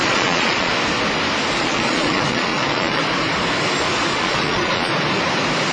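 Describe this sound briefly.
JNR 80-series electric multiple unit motor car (MoHa 80342) running along the line: a steady rush of running noise from wheels and rails and the moving car.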